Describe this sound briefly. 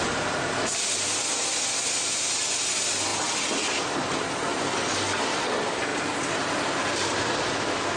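Automatic food packaging machine running: a steady hiss with several louder stretches of rushing, air-like noise, over a low hum that pulses.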